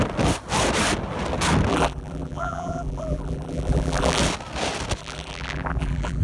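Loud, noisy rush of air over the microphone of a camera held by a person swinging at high speed on a giant swing, rising and falling in gusts. About two and a half seconds in there is a brief pitched vocal cry from the rider.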